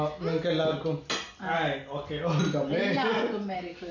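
Wine glasses clinking together in a toast, with a sharp clink a little over a second in, under several voices talking.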